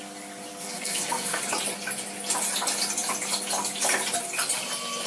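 Majestic IM33 countertop ice maker running with a steady hum. About half a second in, water starts splashing and trickling with small irregular clicks, typical of its pump lifting water from the reservoir into the freezing tray. Near the end the running hum changes to a different pitch.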